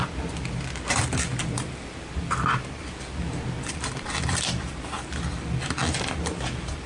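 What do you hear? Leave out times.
Short susukkang craft-stick pieces being picked up and pressed one by one onto taped paper: scattered light taps, clicks and paper rustles at irregular intervals.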